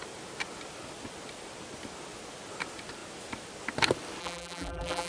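Movement in dry forest undergrowth: scattered faint clicks and twig snaps, a quick cluster of sharper cracks about three and a half seconds in, then a stretch of rustling.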